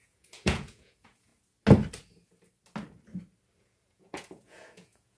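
A room door being opened and passed through: a series of short knocks and thumps, the loudest about one and a half seconds in, with quieter ones spaced about a second apart.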